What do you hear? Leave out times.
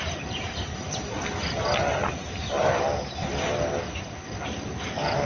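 Rural outdoor ambience.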